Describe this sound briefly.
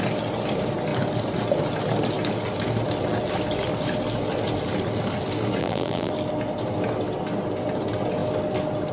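Commercial spiral dough mixer running steadily.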